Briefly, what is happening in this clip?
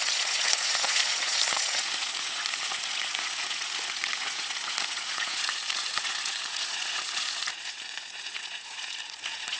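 Chicken drumsticks frying in oil in a cast-iron skillet over a campfire: a steady sizzle.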